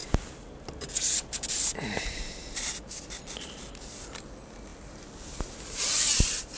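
Rustling and rubbing handling noises with a few sharp clicks and knocks, the loudest rustle about six seconds in ending in a knock.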